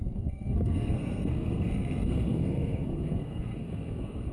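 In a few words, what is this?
wind noise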